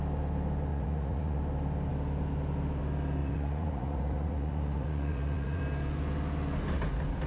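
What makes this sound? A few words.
excavator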